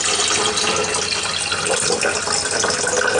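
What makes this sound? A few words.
pouring water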